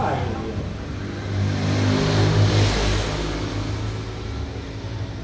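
A motor vehicle driving past on the street, its engine and tyre noise building to a peak about three seconds in and then fading away.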